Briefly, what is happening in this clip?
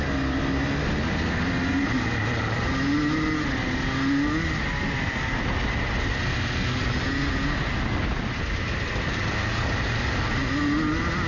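Rotax Max Junior 125cc two-stroke kart engine running hard at speed, its pitch repeatedly climbing and dropping as the throttle is opened and closed.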